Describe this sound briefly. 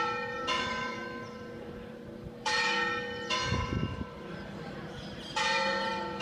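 Church bells ringing a two-stroke pattern.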